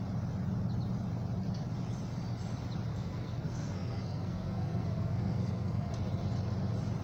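Steady low outdoor rumble with a few short, high, falling chirps over it.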